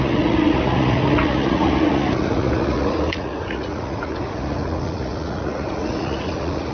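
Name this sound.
mechanical hum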